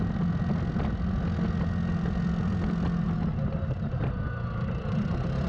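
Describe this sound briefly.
2018 Yamaha Grizzly 700 ATV's single-cylinder four-stroke engine idling.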